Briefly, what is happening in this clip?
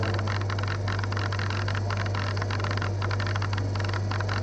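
Morse undulator writing incoming Morse onto paper tape: a steady mechanical hum under rapid, irregular clicking from the recording mechanism.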